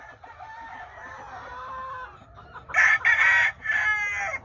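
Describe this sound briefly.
Gamefowl roosters crowing several times over a background of clucking hens and cocks.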